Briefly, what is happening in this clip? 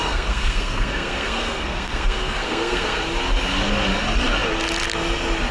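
Kawasaki JS550 stand-up jet ski's two-stroke twin engine running under way, its pitch wavering up and down with the throttle, over rushing water and heavy wind rumble on the microphone.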